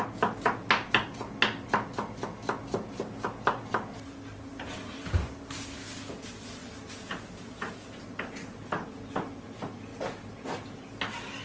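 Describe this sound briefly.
Kitchen knife cutting vegetables on a plastic cutting board.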